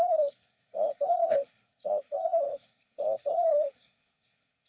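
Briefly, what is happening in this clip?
Spotted doves cooing.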